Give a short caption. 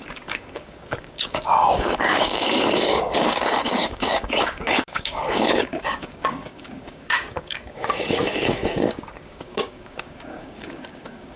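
Close-miked chewing and crunching of food, irregular and clicky.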